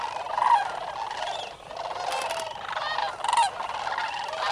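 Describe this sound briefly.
A large flock of sandhill cranes calling, many calls overlapping in an unbroken chorus.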